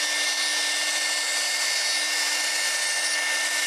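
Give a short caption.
CNC router spindle running at speed as its bit cuts acrylic sheet.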